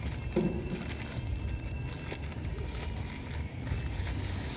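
Clear plastic wrapping crinkling and rustling as a shop-vac hose is handled and pulled from its bag, with one sharp knock about half a second in, over a steady low background rumble.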